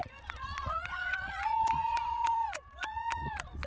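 Sideline spectators' voices shouting long, drawn-out calls, each held for about a second, with sharp clicks scattered throughout.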